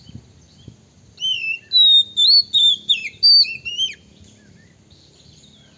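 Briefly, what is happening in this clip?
Oriental magpie-robin (kacer) singing.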